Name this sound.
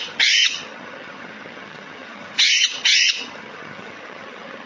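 parrot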